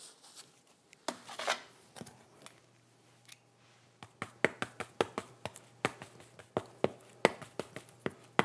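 A 2-inch paintbrush tapped rapidly and repeatedly against a palette, several light taps a second, to work purple oil paint evenly into the bristles. The tapping starts about halfway through, after a couple of isolated knocks.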